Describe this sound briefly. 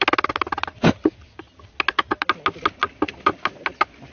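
Hand-held carving chisel cutting into wood.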